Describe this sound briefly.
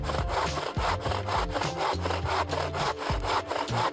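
Wooden-framed bow saw cutting through a fallen log by hand, in fast, even back-and-forth strokes that rasp steadily through the wood.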